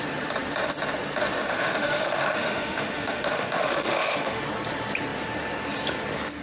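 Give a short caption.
Toothbrush scrubbing algae off aquarium glass.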